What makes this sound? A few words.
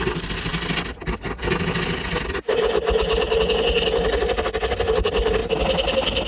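file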